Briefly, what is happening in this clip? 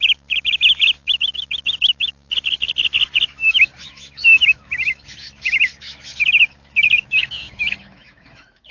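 Budgerigars chirping and chattering in rapid runs of short, high chirps.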